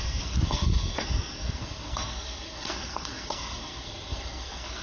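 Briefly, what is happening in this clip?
Tennis balls being hit by rackets and bouncing on a clay court during a rally.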